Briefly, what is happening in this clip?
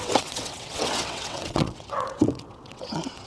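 Clear plastic bag crinkling and rustling, with irregular knocks and scrapes against cardboard, as a battery in its plastic wrapping is lifted out of a cardboard box.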